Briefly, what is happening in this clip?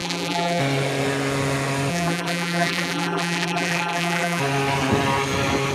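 Kärcher commercial pressure washer running steadily: a motor and pump hum under the hiss of the high-pressure jet blasting mud off steel excavator tracks.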